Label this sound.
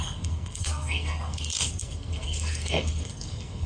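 taps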